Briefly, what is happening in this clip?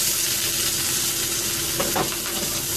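Scallions stir-fried in hot oil in a carbon-steel wok: a steady sizzle, with a metal spatula scraping and tapping against the wok.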